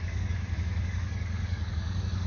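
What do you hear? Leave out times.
Royal Enfield Shotgun 650's parallel-twin engine running under way, with wind and road noise, its note rising and falling with the throttle.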